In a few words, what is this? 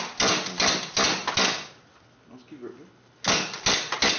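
pull starter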